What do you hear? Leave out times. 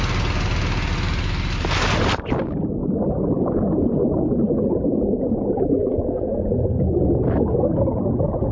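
A gas-engine air compressor runs steadily as a surface-supplied diver's air source.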